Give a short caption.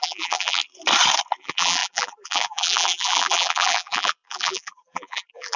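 Foil wrapper of a 2015 Panini Spectra football card pack being torn open and crumpled in the hands.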